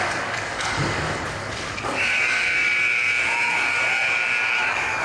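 A single steady, high-pitched signal blast, from a rink buzzer or a referee's whistle, starting a little before halfway and lasting about three seconds. Before it, the rink noise of skates and sticks on ice is heard.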